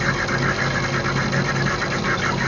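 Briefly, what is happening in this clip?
Aquarium pump running with a steady mechanical hum and an even hiss above it.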